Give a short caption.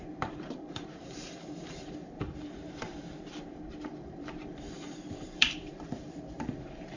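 Hands folding and pressing pastry dough on a silicone baking mat in a metal sheet pan: soft handling sounds with scattered light clicks and taps.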